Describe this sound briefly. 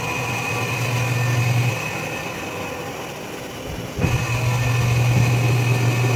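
Whirlpool LSP880GP top-load washing machine on its spin cycle.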